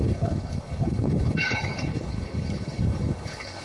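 A short metallic bell ding about one and a half seconds in, a cluster of high ringing tones that stops abruptly, over a low background murmur.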